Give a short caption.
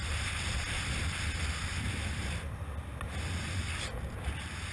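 Mountain bike descending a dirt downhill trail at speed: steady wind rumble on the microphone over tyre noise on the dirt.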